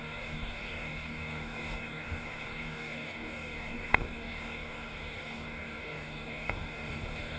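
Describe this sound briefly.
Outboard motor driving an inflatable boat, running steadily.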